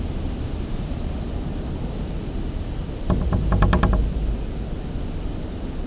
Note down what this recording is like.
there's some wooden hut at abandoned watertower. old, inclined with doors swaying in the wind...